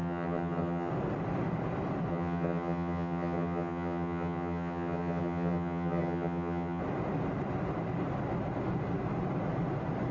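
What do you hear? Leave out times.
Steady cabin drone of a Boeing 747-400 in flight: the roar of its General Electric CF6-80C2 turbofan engines and rushing airflow, heard from a window seat beside the wing, with a faint steady whine in it.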